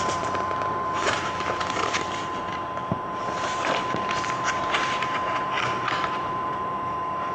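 A paperback storybook being handled and its pages turned: scattered soft paper rustles and light taps, with a couple of sharper ones about five and a half seconds in.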